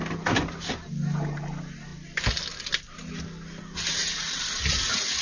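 Water running into a bathroom sink. It starts about three and a half seconds in as a steady hiss, after a few light clicks and knocks.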